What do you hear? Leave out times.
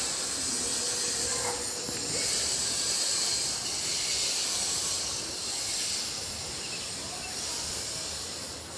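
A chorus of insects giving a high, hissing drone that switches on and off abruptly in long bouts.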